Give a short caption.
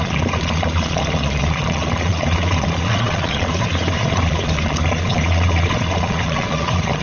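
Waterfall: water pouring and splashing steadily, with a low rumble underneath.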